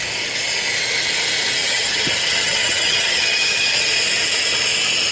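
Electric coffee grinder running steadily, a constant whir, grinding whole coffee beans to a coarse grind for French press.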